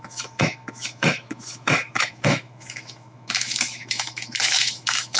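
Upper Deck hockey trading cards being flipped through by hand. There are four sharp card snaps about two-thirds of a second apart, then denser rustling and sliding of the cards against each other from about three and a half seconds in.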